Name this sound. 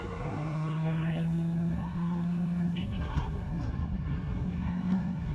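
boat engine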